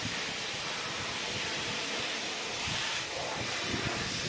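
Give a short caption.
A fire hose nozzle spraying a steady jet of water onto burnt debris: a continuous hiss with the spatter of water striking the pile, damping down what is left after a fire.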